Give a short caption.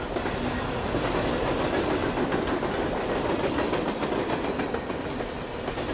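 Norfolk Southern hopper cars rolling past close by: a steady noise of steel wheels on the rails, with a faint repeating clatter as wheel sets pass over the track.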